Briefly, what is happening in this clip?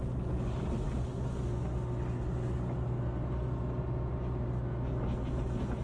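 Kubota KX057-4 mini excavator's diesel engine running steadily at working revs while the boom and bucket move, heard close up from the cab.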